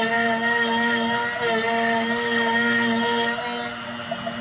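NymoLabs NBX-5040 CNC router spindle running at 12,000 rpm with a steady hum, cutting a small hole in MDF, along with the whine of the axis motors, which shifts in pitch a couple of times as the moves change. The sound drops a little about three and a half seconds in, when the bit lifts out of the cut.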